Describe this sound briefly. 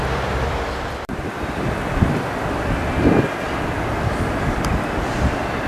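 Outdoor ambience dominated by wind buffeting the camera microphone, a loud uneven low rumble with gusts. It breaks off abruptly a few times.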